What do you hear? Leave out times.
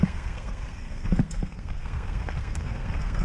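Trek Roscoe 6 mountain bike rolling fast down a dirt access road: a rough crackle of tyres on the track, scattered small knocks, and wind rumbling on the microphone.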